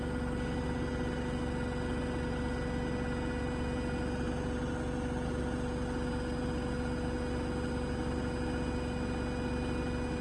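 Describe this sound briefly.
Beko WTK104121A washing machine in a smooth high-speed 1400 rpm spin, its drum running at a steady speed: an even whine over a constant rush.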